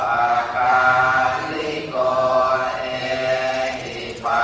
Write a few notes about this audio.
Grand Palace, Hor Phra Monthian Dharma, prayers, (zoom h2, binaural